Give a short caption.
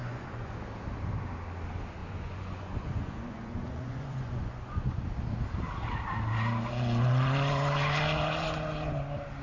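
Volkswagen Golf Mk4 engine revving up and down again and again as the car is driven hard through an autocross course, with tires squealing in the turns.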